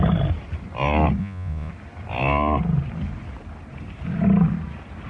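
American bison mooing: four short, low calls at uneven intervals, the longest about two and a half seconds in and the loudest about four and a half seconds in.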